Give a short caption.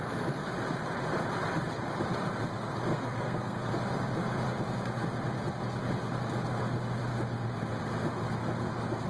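Thunderstorm rain on a car's roof and windshield mixed with tyre noise on the wet road, heard from inside the moving car as a steady rush.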